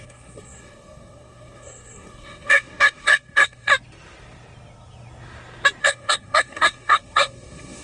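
Two loud series of wild turkey yelps, five notes and then seven, at about four notes a second.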